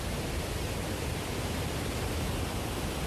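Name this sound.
waterfall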